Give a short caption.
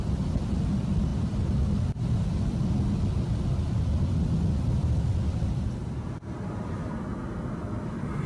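A loud, steady low rumbling drone that the recorder takes for a strange noise coming from the sky.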